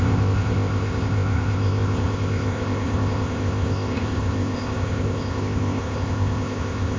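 A steady low hum with a few constant tones in it, and faint high chirps repeating about every half second; the hum cuts off with a click at the very end.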